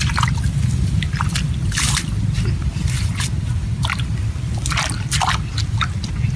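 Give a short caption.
Shallow muddy water sloshing and dripping, with wet mud squelching, as hands press a woven bamboo fish trap into the mud and grass at the water's edge. The splashes and drips come irregularly, a dozen or so short ones, over a steady low rumble.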